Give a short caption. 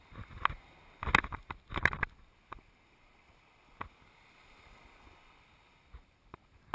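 Footsteps crunching on sand, with knocks and rubbing from a body-worn camera as its wearer walks: irregular thuds.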